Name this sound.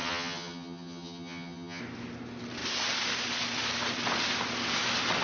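tissue paper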